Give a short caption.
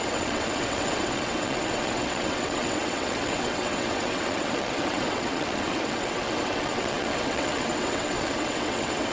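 Steady cockpit noise of a Boeing 737 on final approach: its jet engines at approach power mixed with airflow over the fuselage, with a thin high-pitched whine above it.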